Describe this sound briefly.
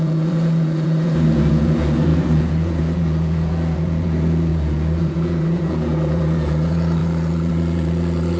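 McLaren P1 GTR's twin-turbo V8 idling steadily, an even low drone with only small wavers in pitch.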